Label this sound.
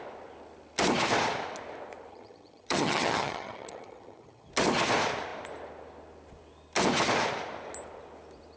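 rifle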